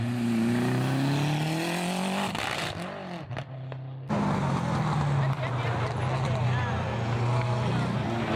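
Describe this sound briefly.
Small front-wheel-drive rally hatchbacks, a Renault Clio among them, accelerating hard up a hill-climb course, the engine note climbing through each gear and dropping back at every upshift. The sound comes in several separate passes that begin and end abruptly.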